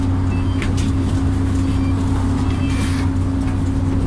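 Volvo Carrus City bus engine running steadily, a low hum with two held tones and a few faint ticks and rattles.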